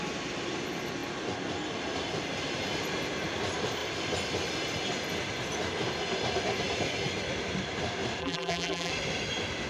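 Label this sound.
passenger train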